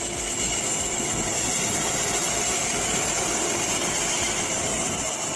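Motorised rail inspection trolley running along the track and passing close by, its engine and run on the rails growing loudest about three and a half seconds in.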